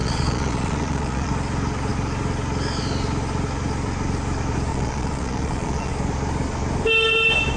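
A single short horn toot, flat in pitch and about half a second long, about seven seconds in; it is the loudest sound. Under it is a steady low hum with a couple of faint high, falling chirps.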